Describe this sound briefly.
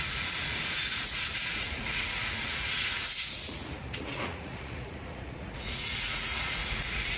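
Handheld laser welder in cutting mode cutting 1.5 mm stainless steel.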